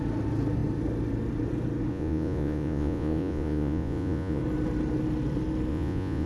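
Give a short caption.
Motorcycle engine running while the bike is ridden through traffic, its note rising and falling a few times with speed, over the steady noise of the road and nearby cars.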